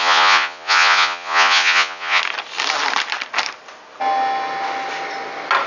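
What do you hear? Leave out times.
Plastic zip-top freezer bags crinkling and rustling in bursts as they are handled. Later, over a steady room hum, light taps and rustles as dough balls are pressed flat on a parchment-lined sheet pan with a plastic-gloved hand.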